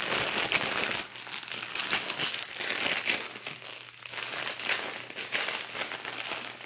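Clear plastic bag crinkling and rustling in uneven bursts as it is handled and pulled open.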